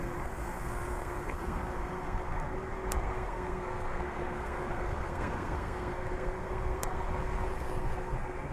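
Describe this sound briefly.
Riding noise from a Delfast electric bike at speed: wind buffeting the microphone and road rumble.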